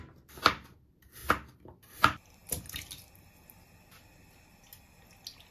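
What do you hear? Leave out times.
Kitchen knife chopping leafy greens on a plastic cutting board.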